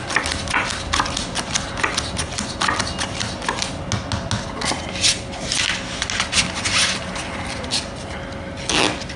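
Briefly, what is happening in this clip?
Playing cards being handled and dealt: a quick run of card snaps and flicks.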